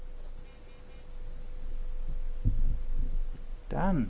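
Steady electrical hum with a faint high tone over it. A low thud comes about two-thirds of the way in, and a short falling-pitched sound right at the end.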